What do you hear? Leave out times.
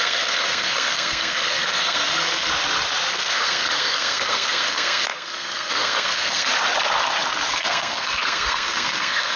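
Water hissing steadily through a Bunch O Balloons filler on a garden hose as its cluster of water balloons fills.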